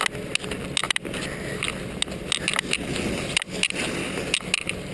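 Boots crunching on packed snow in irregular steps, mixed with the rustling, scraping and knocking of a handheld camera against clothing.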